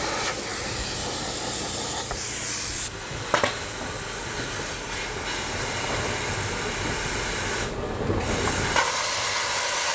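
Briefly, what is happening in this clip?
Air plasma cutter cutting the steel ribs of a boat hull.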